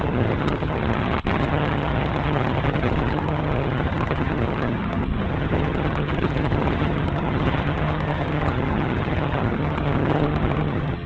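Banshee-90HX FPV quadcopter's motors and propellers running hard in flight, a loud steady buzzing drone, with a brief dropout about a second in.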